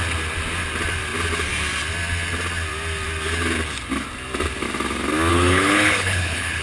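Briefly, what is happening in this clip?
Off-road vehicle engine running and revving up and down repeatedly, with several sharp rises in pitch.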